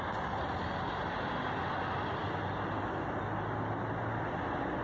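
Steady road traffic noise, with a low engine hum that comes in about halfway through and fades near the end.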